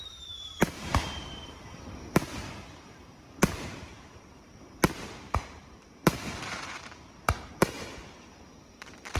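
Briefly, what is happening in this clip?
Aerial firework shells bursting in a finale barrage.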